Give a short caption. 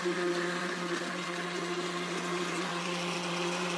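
Countertop blender motor switched on, running steadily as it blends nuts, seeds and oats in almond milk into a smoothie.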